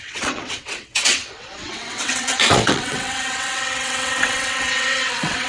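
Knocks and footsteps at first, then a small electric motor whirring steadily from about two and a half seconds in: a flywheel Nerf blaster being revved.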